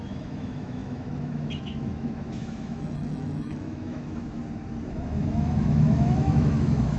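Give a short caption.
A 2010 MAN Lion's Classic CNG city bus heard from inside the cabin while driving.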